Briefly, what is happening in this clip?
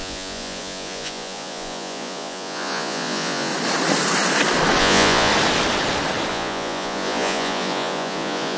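Sea surf washing and breaking around a wading angler's legs, with wind buffeting the microphone.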